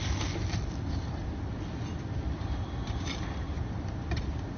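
Knife cutting into a deep-fried bun and cheese ball on a board: a short rasping cut in the first second, then a few light clicks and scrapes.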